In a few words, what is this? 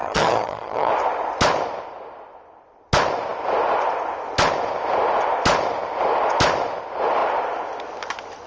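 pistol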